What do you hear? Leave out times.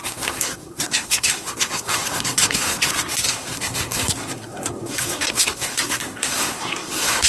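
Chopped nuts and pumpkin seeds crackling and clicking as they dry-roast in a hot frying pan, stirred and scraped around the pan with a spatula. The crackling is the sign that the nuts have begun to toast.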